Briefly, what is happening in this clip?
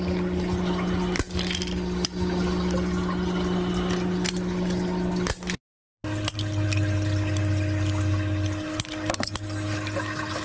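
Steady machine hum with a water-like rushing noise, scattered with small clicks and taps of plastic drip tubing and fittings being handled.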